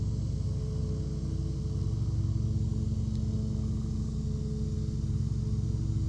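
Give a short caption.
A lawn mower engine running steadily in the background, a constant low drone that holds one pitch without revving up or down.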